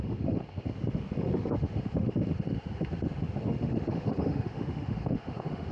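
Wind buffeting the microphone: an irregular, gusty rumble that rises and falls.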